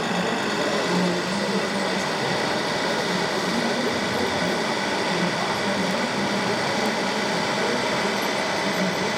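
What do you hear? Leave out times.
Steady whir of the small electric drive motors and gears of a radio-controlled Liebherr crawler dozer working through dirt, over a constant hall din.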